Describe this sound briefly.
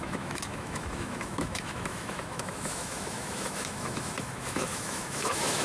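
Hands working a thin cable into the seams of plastic interior trim panels under a car's dashboard: scattered light clicks and scrapes of plastic, with a few longer rustles.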